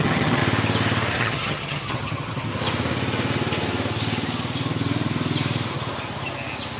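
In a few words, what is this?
engine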